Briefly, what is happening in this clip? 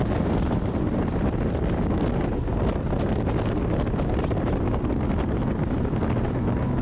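Porsche 718 Boxster GTS engine running hard at track speed under heavy wind and road noise.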